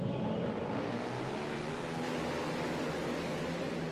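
A pack of 450 cc single-cylinder flat-track race motorcycles accelerating hard together, many engines revving at once, with the pitch climbing from about a second in.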